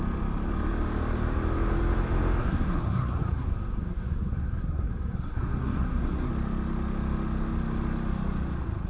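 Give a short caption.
Motorcycle riding along, its engine running under heavy wind noise on the microphone.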